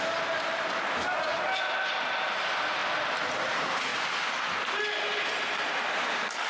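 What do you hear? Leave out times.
Ice hockey play in an indoor rink: skates scraping the ice, sticks and puck clacking, and players shouting to each other, with a steady echoing hall sound under it.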